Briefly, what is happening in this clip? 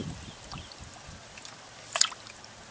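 Hands splashing and sloshing in shallow muddy water while groping for fish, in irregular spells of short splashes with quieter gaps between.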